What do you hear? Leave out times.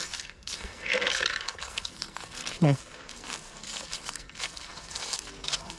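A shot-riddled plastic coffee can being handled and carried.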